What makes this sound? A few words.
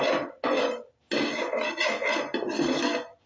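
spatula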